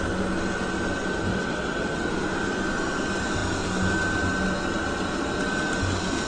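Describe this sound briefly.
TESVOR X500 robot vacuum running on carpet: the brushless suction motor and brushes make a steady whir with a steady high whine over it.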